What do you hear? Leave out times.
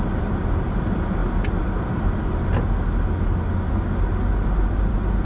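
A car driving on the road: a steady low rumble of tyres and engine that holds an even level throughout.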